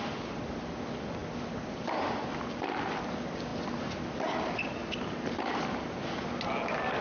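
Tennis rally on a hard court: four racket strikes on the ball, each about a second apart. Crowd noise swells afterwards and cuts off suddenly near the end.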